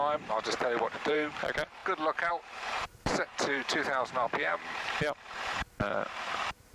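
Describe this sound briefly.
Voices talking in the cockpit over the steady hum of a light aircraft's piston engine.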